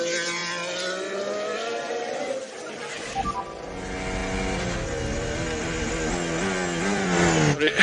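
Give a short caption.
Formula 1 cars' 1.6-litre turbo-hybrid V6 engines at racing revs, passing by with their pitch sweeping up and down.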